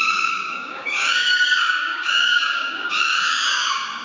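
Chimpanzee screams: about four long, high-pitched calls, one after another with short breaks between them.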